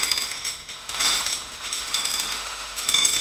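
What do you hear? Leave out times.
LECA clay pebbles rattling and clattering as they are shaken and tipped out of a small pot, in an irregular stream of clicks.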